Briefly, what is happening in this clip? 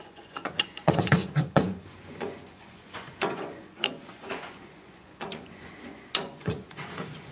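Two wrenches, an adjustable wrench and a pipe wrench, clicking and clanking against a brass ball valve and its fitting as the valve is tightened onto Teflon-taped threads. The clicks and knocks come irregularly.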